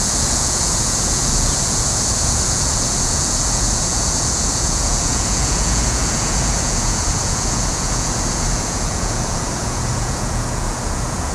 A four sided arched brick enclosure in a courtyard, facing North East.
Maryland, USA, 3 September 2019